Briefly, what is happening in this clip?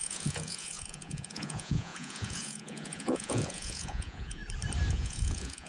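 Fishing reel being worked, a light mechanical whir and clicking, among irregular knocks and bumps of handling in the boat.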